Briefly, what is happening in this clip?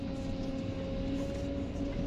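Kobelco hydraulic excavator's diesel engine and hydraulics running steadily under load, heard from inside the cab, with a few knocks and rattles.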